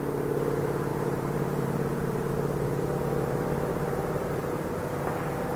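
A motor vehicle's engine running with a steady hum.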